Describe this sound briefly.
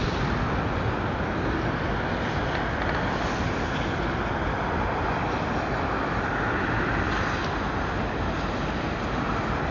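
Steady outdoor rumble of road traffic and wind, with wind blowing on the microphone.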